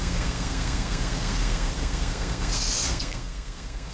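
Steady background hiss with a low hum. A brief high scratchy sound and two or three small clicks come about three seconds in, after which the hiss and hum drop noticeably.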